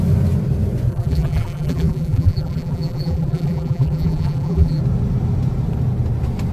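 Steady low rumble of engine and tyre noise heard from inside the cabin of a car driving on a paved road.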